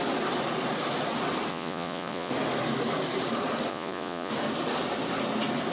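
Rain falling steadily, with many separate drops striking sharply close by.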